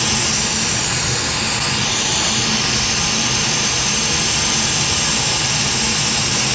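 Hot air rework station blowing a steady hiss onto the circuit board, heating it to melt the solder under a fused power-stage (DrMOS) chip so that it can be lifted off.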